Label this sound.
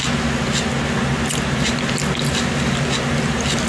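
crab shell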